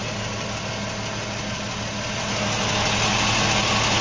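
A vehicle engine idling with a steady low hum. A hiss grows louder over the last second or so.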